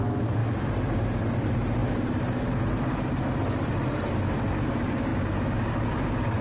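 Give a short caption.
Vintage tractor engine running steadily with a deep, low drone.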